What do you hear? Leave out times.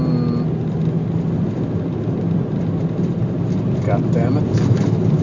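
Steady low drone of engine and road noise inside the cabin of a Volvo V70 D5 being driven.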